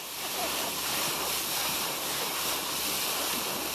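Steady rushing and hissing of the boat's bow wave and spray as the hull cuts through the sea, mixed with wind.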